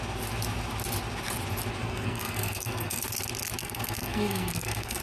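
Crinkling and tearing of a Toblerone bar's cardboard box and foil wrapper as it is opened: scattered crackles at first, growing into a dense run of crinkly clicks about halfway through, over a low steady hum.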